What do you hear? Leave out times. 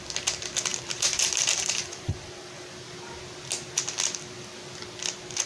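Stickerless 3x3 speed cube being turned fast, its plastic layers clacking in quick flurries broken by short pauses.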